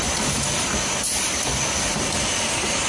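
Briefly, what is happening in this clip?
Automatic rotary perfume filling and crimping machine running, a steady mechanical clatter with occasional low knocks.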